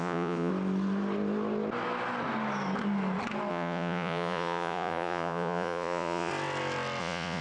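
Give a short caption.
Endurance race cars passing at speed one after another. Each engine note slides up as a car approaches and drops as it goes by, in several passes in a row.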